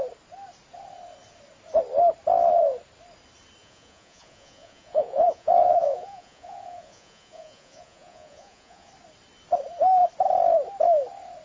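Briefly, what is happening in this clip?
Spotted dove cooing.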